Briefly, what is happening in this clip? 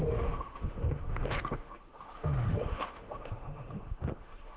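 Seawater sloshing, splashing and gurgling around a camera at the sea surface as it dips in and out of choppy water, coming in uneven surges.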